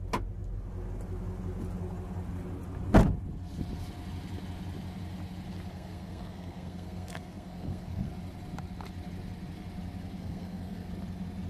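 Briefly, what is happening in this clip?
The Dodge Ram 2500 work truck's engine idling steadily, heard from inside the cab.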